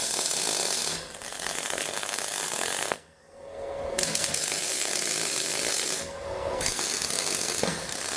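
MIG welder arc crackling and hissing in several bursts of one to two seconds, with short breaks between them. Steel sheet is being tack- and spot-welded: a bracket is being fixed to the truck cab.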